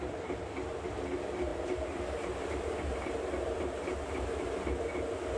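Rotating drum of an elaichi dana sugar-coating machine running: a steady low rumble and hum with faint regular ticking.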